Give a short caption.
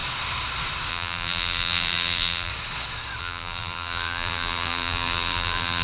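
Suzuki GSX650F motorcycle under way, its inline-four engine running steadily with heavy wind rumble on the microphone.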